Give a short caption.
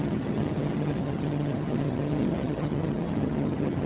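A CSX freight train of autorack and covered hopper cars rolling across a steel girder bridge overhead: a steady, loud rumble of wheels on rail with clatter.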